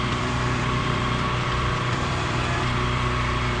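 Steady low drone of an engine running at a constant idle.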